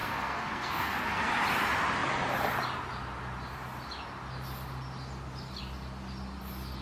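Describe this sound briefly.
Low, steady diesel engine hum of a New Flyer D40LF city transit bus with a Cummins ISC engine, drawing near.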